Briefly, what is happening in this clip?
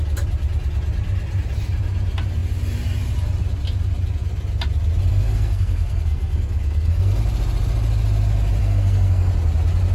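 A 1976 Ford F-250 pickup's engine running while driving, heard from inside the cab: a low, steady engine note whose pitch shifts a couple of times as the truck changes speed.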